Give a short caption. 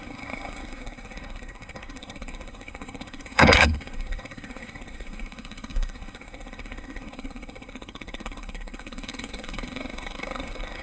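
Quad ATV engine running as the machine rides a rough dirt trail, its pitch drifting up and down with the throttle.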